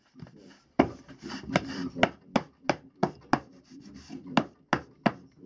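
A wooden hand tamper knocking and scraping hemp-lime mix in a wooden brick mould: a run of sharp knocks, about three a second, with a short pause a little past the middle.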